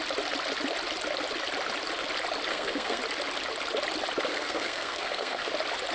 成功里, 埔里鎮, Nantou County - Stream sound
Walking along the river
Nantou County, Taiwan, 20 April